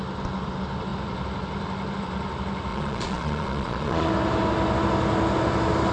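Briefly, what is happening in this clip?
Heavy trucks passing on a highway.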